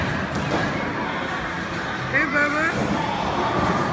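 Busy bowling alley: a steady rumble of balls on the lanes and people talking. A voice calls out about two and a half seconds in.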